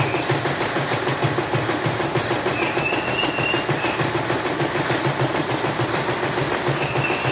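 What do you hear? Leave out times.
CNY E960 portable embroidery machine stitching a design: a steady, fast needle rattle over a low motor hum.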